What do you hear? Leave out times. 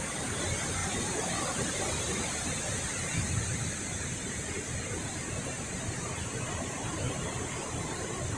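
Steady rushing roar of a large waterfall tumbling down a rock face.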